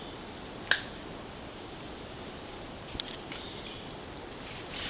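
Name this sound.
rainforest ambience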